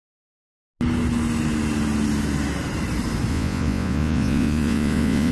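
Engine of a tuned Wartburg 353 running, heard from outside the car. It starts abruptly about half a second in, holds a steady pitch, and grows slowly louder as the car moves off across the snow.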